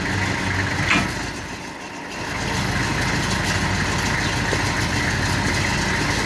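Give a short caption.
An engine idling steadily.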